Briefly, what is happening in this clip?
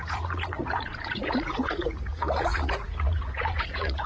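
Canoe paddling: irregular small splashes and drips of water off the paddle blade, with trickling along the hull over a low steady rumble.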